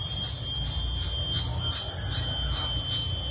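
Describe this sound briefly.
Tropical forest insects shrilling: a steady high-pitched whine over a fast, even pulsing.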